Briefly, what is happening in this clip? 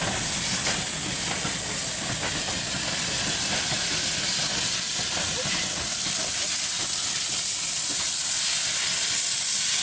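LMS Jubilee class 4-6-0 steam locomotive 45596 Bahamas hissing steam as it moves slowly, over a low rumble from the engine.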